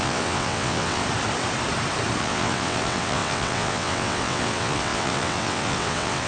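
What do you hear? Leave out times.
Steady rush of water falling over a mountain waterfall.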